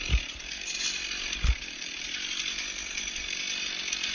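A petrol chainsaw on fire, which the onlooker puts down to friction: a steady rough noise with two heavy thumps, one about a third of a second in and one about one and a half seconds in, and a short hiss about a second in.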